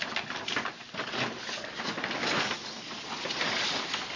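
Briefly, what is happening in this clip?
Large black polythene damp-proof membrane (Visqueen) crackling and rustling as it is unfolded and shaken out by hand.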